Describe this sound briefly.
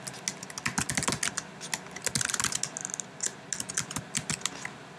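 Typing on a computer keyboard.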